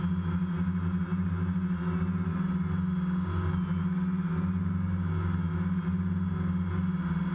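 DJI Phantom quadcopter's motors and propellers humming steadily in flight, heard from the GoPro mounted on the drone.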